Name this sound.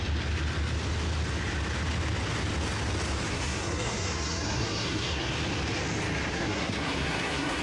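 freight train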